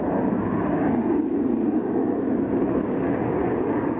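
Eurofighter Typhoon jet and Spitfire flying together in formation, a steady engine noise with no breaks.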